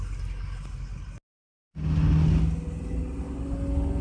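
Engine and road noise inside a moving car on a highway. The sound cuts out for about half a second around one and a half seconds in, then comes back louder as a steady engine drone.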